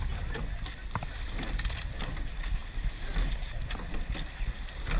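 Racing eight under way at race pace in choppy water: water rushing and splashing along the shell, with short clunks of the oars in their oarlocks at each stroke over a steady low rumble.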